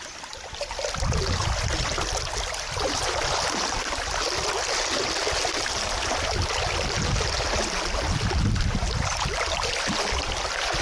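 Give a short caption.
Moving water running and lapping, a steady noisy wash.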